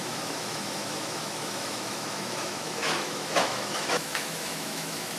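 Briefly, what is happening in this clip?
Food sizzling as it fries, with a few sharp knocks of kitchen utensils.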